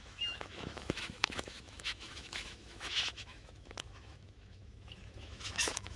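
Irregular light clicks, taps and short rustles of fine forceps being worked against a mouse eye on filter paper.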